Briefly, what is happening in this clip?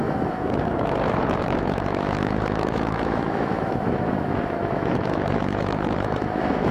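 Electric motor and propeller of a Thermal Rider EP RC glider, heard from an onboard camera.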